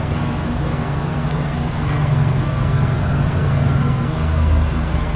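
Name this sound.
machine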